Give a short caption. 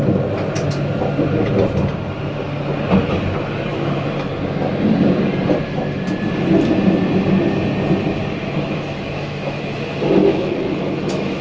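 Tram running along its line: a steady rail rumble with a faint electric whine that slowly shifts in pitch, broken by irregular knocks and clunks from the wheels on the track.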